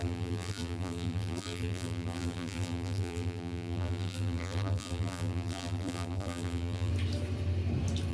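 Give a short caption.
Close-up eating by hand: fingers mashing and scooping wet food on a steel plate and mouth smacking while chewing, a loose string of small wet clicks and smacks. A steady low hum runs underneath.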